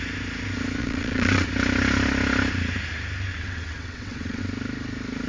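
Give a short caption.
Single-cylinder four-stroke ATV engine running at riding speed, with its pitch dipping and rising several times as the throttle changes.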